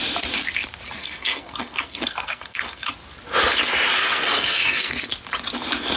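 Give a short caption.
Close-miked biting, tearing and chewing of marinated grilled beef short ribs (LA galbi) as the meat is pulled off the bone with the teeth: quick, irregular crunchy clicks.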